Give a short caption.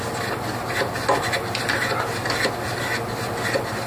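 Small clicks, taps and rubbing as a hand works at fittings on the side of a Bell & Howell 8mm projector's cast aluminum case, trying to pop them off.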